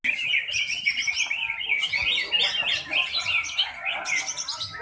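Caged cucak ijo (green leafbirds) singing together: fast, dense, overlapping chirps and warbling phrases, starting just under half a second in. Near the end a man's voice calls out loudly over the birdsong.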